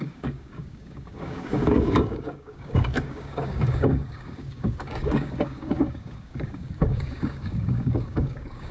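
Canoe being paddled and pushed through shallow, rocky water: irregular knocks and scrapes of the hull and paddle against rocks and logs.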